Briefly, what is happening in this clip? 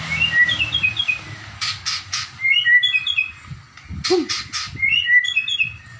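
Caged murai songbird singing in short phrases of quick high chirps, three in all.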